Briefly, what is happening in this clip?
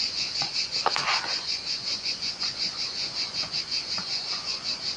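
Insects chirping in a steady, rhythmic, high-pitched chorus, with a few sharp clicks over it.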